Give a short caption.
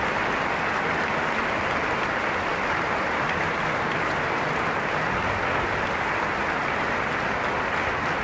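Audience applauding steadily, a dense, even clapping that holds at the same level throughout.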